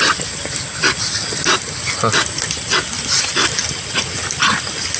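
Knife blade scraping along a fire-singed snake's body to strip off its hard scales, in short, irregular strokes.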